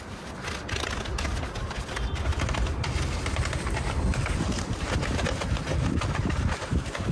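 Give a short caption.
Soft detailing brush scrubbing through snow foam on car paintwork, badge lettering and grille slats, in quick back-and-forth strokes.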